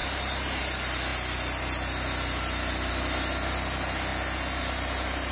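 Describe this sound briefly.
Wood-Mizer portable bandsaw mill's engine idling with a low rumble.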